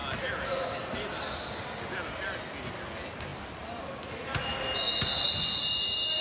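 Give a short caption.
Basketball game in a large echoing gym: a basketball bouncing on the hardwood floor now and then, a few short high sneaker squeaks, and voices of players and onlookers throughout.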